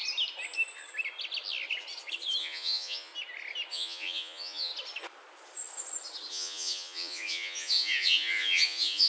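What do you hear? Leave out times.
A chorus of songbirds, many overlapping chirps and trills.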